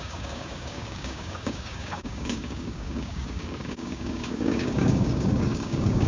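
Rain falling steadily, with scattered sharp drops, and a low rumble of thunder that builds about four and a half seconds in.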